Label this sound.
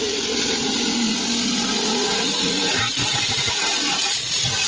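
machine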